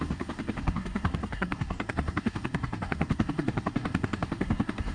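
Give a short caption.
Multirotor drone's propellers whirring steadily, a fast even rotor pulsing that holds the same pitch throughout.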